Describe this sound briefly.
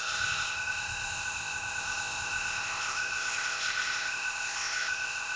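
Flexible-shaft rotary tool switched on, spinning up to a steady high whine.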